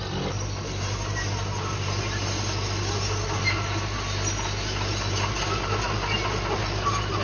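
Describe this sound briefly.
Diesel engine of a small crawler bulldozer running steadily under work.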